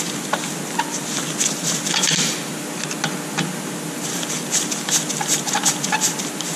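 Small clicks and taps of a screwdriver and small metal parts as the carburetor and throttle linkage are refitted to a chainsaw, with a quick cluster of louder clicks about two seconds in.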